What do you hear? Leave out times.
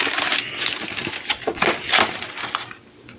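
Paper food packaging rustling and crinkling as a snack is pulled out of it.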